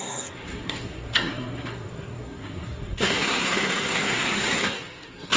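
Impact wrench hammering in two rapid rattling bursts, one about three seconds in lasting under two seconds and another starting just before the end, over a low steady hum, as bolts are run in to fasten the mirror cell to its transport fixture.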